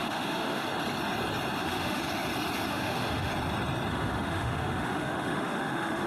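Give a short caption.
Flash floodwater rushing steadily down a desert wash: a fast, turbulent muddy torrent about 2 to 3 feet deep and some 50 yards wide.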